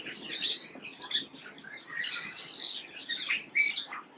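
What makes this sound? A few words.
house sparrow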